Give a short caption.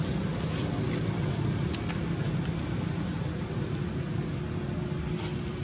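Steady low outdoor background rumble with a faint hum, with short high-pitched chirring now and then and a few faint ticks.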